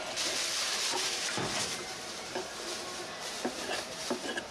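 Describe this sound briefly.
Kitchen utensils and dishes clattering: irregular clicks and knocks of cutlery and crockery at a food stall, over a faint steady hum.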